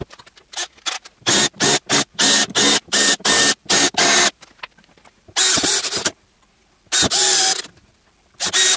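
Cordless drill-driver driving screws into laminated chipboard, running in a series of short, faint bursts of motor whine with brief pauses between them.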